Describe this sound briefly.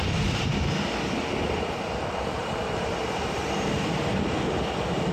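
Boeing 737-800's CFM56 turbofan engines running at low thrust as the airliner rolls slowly past: a steady jet rumble with a high, even engine whine.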